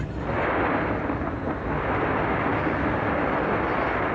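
Fireworks from the Taipei 101 skyscraper going off in a dense, continuous barrage: a steady rushing noise over a low rumble, swelling about half a second in.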